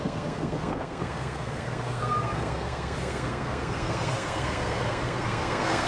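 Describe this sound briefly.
Street traffic: double-decker buses and a double-decker tram passing close by.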